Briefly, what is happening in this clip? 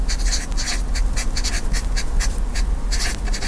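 Felt-tip marker pen writing letters on a white board: a quick run of short strokes, one for each pen line.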